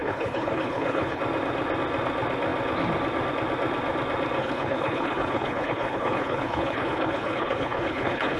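Electric sewing machine running at a steady speed, stitching a pocket into a paper tag. There is one sharp click near the end.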